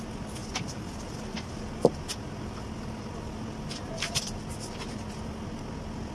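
Graphite pencil scratching on paper in faint, scattered strokes, with one soft knock a little after one and a half seconds in, over a low steady hum.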